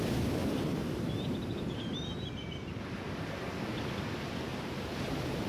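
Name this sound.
ocean waves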